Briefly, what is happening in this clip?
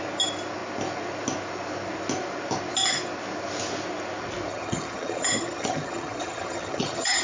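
A metal fork clinking and scraping against a ceramic bowl while beating an egg, minced beef and spring onion filling. The clinks come at irregular intervals.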